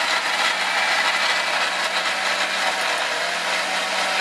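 Jaipan Fruttiea mixer grinder's motor running steadily, grinding ginger and garlic with a little water into a paste in its small stainless-steel jar. The steady whirr carries a faint low hum that shifts slightly about three seconds in.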